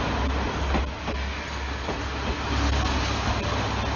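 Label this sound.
diesel train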